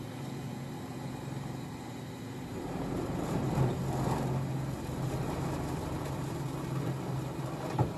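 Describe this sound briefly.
Electric drill running steadily under load as it bores a bolt hole.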